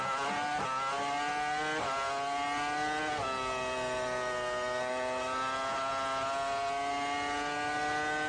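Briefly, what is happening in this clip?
Sauber's Ferrari V10 Formula 1 engine at high revs, heard onboard.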